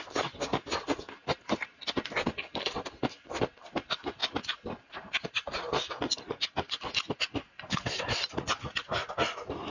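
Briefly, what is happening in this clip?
Close-miked chewing: wet smacking and crackling of a mouthful of food, in quick clusters of clicks with short pauses between bites.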